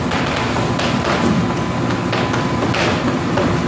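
Chalk tapping against a blackboard while writing: an irregular run of sharp clicks, two louder ones about a second in and near three seconds in.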